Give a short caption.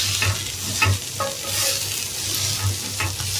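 Adai, a rice-and-lentil pancake, sizzling in oil in a hot pan, with a spatula scraping under it at intervals as it is loosened and lifted.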